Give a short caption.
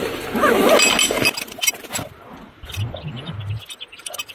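Nylon stuff sack rustling as a compact backpacking chair is pulled out.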